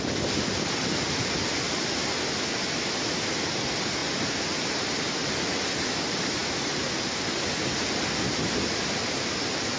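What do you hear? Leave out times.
Steady rush of a fast-flowing, turbulent muddy river in flood, an even roar of churning water.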